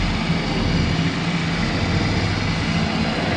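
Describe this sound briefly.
Flatbed scanner (Epson Perfection V39) running a scan, its carriage motor making a steady low mechanical hum.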